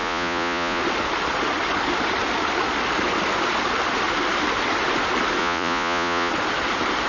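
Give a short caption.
Steady rush of water pouring down a waterfall and splashing into a pool.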